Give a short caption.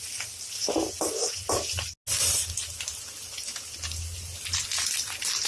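Onions, mint and curry leaves sizzling in hot oil in a metal kadai while a spoon stirs and scrapes against the pan in short strokes.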